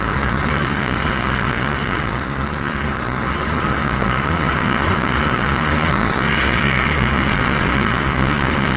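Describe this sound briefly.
BMW motorcycle riding a rough dirt track, heard on board: steady engine and wind noise.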